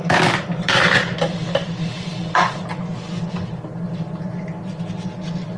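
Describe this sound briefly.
Toiletries being picked up and set down on a bathroom counter.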